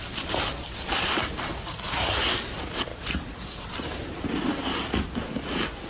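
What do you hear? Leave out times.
Bites into and chewing of soft, snow-like ice.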